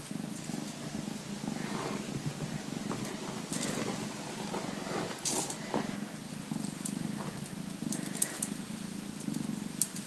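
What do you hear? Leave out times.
Bengal kitten purring softly, a low steady purr that pulses in a regular rhythm, with a few sharp clicks along the way.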